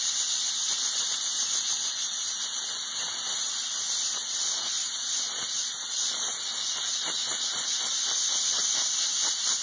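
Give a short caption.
McCulloch MC1275 steam cleaner jetting steam through a small brush nozzle onto floor tile.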